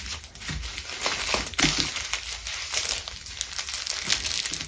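Plastic cling film crinkling irregularly as hands twist its ends and press it tightly around a log of cookie dough.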